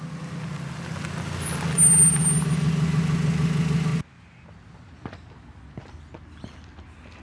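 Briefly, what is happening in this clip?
A road vehicle's engine running, growing steadily louder.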